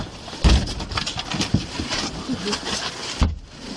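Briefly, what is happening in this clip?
A battering ram hitting a wooden apartment door as officers force entry: three heavy blows.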